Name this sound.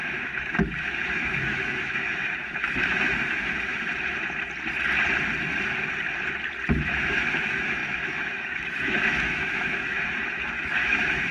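canoe paddling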